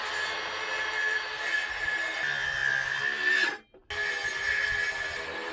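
Handheld circular saw cutting through rough-sawn timber, running with a steady high whine. It cuts out briefly about three and a half seconds in, then runs again.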